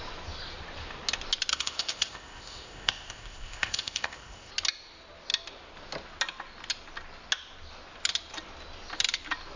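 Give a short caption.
Socket ratchet with a 10 mm head clicking in short runs as the supercharger's mounting bolts are unscrewed, with scattered single clicks and taps of the tool on metal.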